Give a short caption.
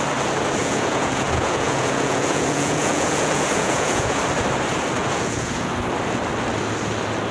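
Motorcycle engine running while riding.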